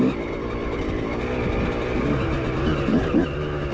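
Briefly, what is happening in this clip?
Small-capacity two-stroke enduro dirt bike engines riding a rough off-road track.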